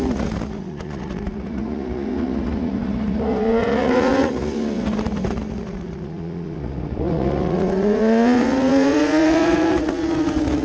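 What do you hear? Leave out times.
Kawasaki ZX-6R 636 inline-four sportbike engine run hard on a track lap.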